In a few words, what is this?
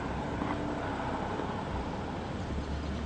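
traffic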